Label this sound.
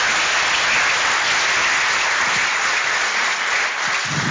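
applause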